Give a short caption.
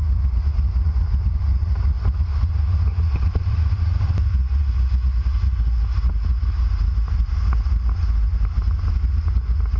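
Steady low rumble of road and wind noise from a camera mounted low beside the wheel of a moving Mini Cooper S, with tyres on asphalt and wind buffeting the microphone.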